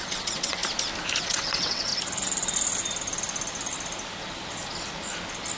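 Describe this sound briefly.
Small songbirds chirping and giving fast, high trills in several short bursts over a steady outdoor hiss. There are a few sharp clicks.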